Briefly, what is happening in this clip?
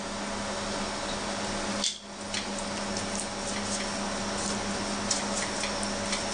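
A basting brush dabbing and scraping barbecue sauce onto ribs on a metal baking tray, with occasional sharp clicks and knocks, over a steady hum.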